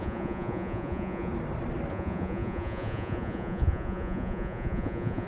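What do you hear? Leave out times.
Steady low rumble of road traffic with a faint steady hum running through it.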